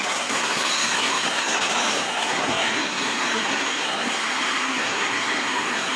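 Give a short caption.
Double-stack intermodal container train of loaded well cars rolling past steadily.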